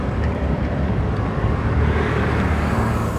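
Bajaj Avenger 150 single-cylinder motorcycle engine running under way, with road and wind noise on the helmet microphone, growing louder over the first couple of seconds.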